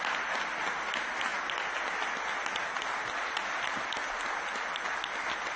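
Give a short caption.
Audience applause: many people clapping steadily, a dense patter with single sharper claps standing out, holding at an even level throughout.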